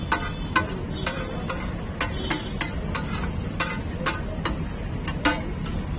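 Metal spatula clacking and scraping on a flat steel tawa, about sixteen sharp strikes at two or three a second, as chicken gizzards and liver are chopped and stirred in gravy. Frying goes on underneath, and the clacking stops about five seconds in.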